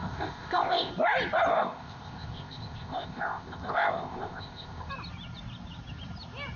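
A small dog barking in short bursts, with a cluster of barks about half a second in and more around three and a half seconds in.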